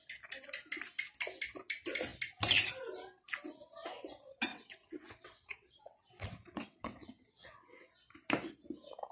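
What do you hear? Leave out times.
Close-up eating sounds: a metal spoon clinking and scraping on a ceramic plate, with chewing and wet mouth noises, in an uneven string of short, sharp sounds.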